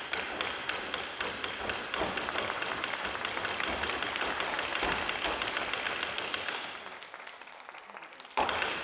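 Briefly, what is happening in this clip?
Hyoshigi, the pair of hardwood kabuki clappers, struck for the curtain opening.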